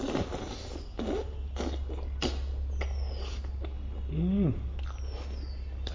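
Close-up mouth sounds of a person eating fatty black pork curry by hand: wet chewing, lip smacks and finger-licking, with a sharp smack about two seconds in as the loudest. A short hummed "mm" comes a little after the middle.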